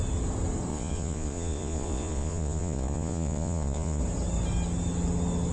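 Steady low rumble of distant road traffic, with a faint engine hum growing stronger about halfway through, over a constant high-pitched drone of insects.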